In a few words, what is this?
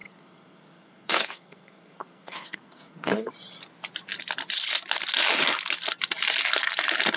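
card pack wrapper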